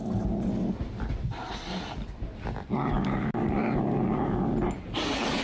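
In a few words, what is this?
growling pets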